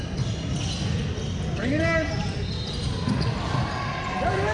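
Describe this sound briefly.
Indoor basketball game sounds in a large echoing gym: a basketball bouncing on the hardwood court and players' feet on the floor, under scattered shouts and voices from players and spectators.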